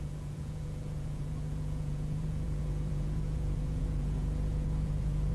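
Steady low hum over an even hiss, growing slowly louder.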